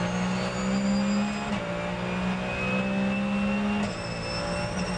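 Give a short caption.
Onboard sound of a Porsche 911 GT3 Cup's flat-six racing engine at full throttle, holding a steady high pitch.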